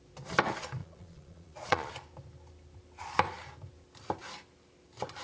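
A kitchen knife slicing through an orange bell pepper and knocking down onto a cutting board, about six cuts a second or so apart.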